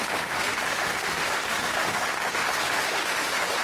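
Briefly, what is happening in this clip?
An audience applauding: many people clapping together in a dense, steady wave that breaks out all at once.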